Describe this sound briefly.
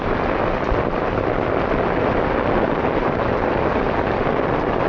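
Torrential rain falling on wet paving: a loud, steady, dense hiss of drops with no let-up.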